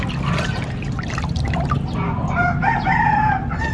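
A rooster crows once, starting about two-thirds of the way in, its call ending on a falling note. Under it come wet splashing and squelching from hands rubbing young green peppercorns in a bowl of water.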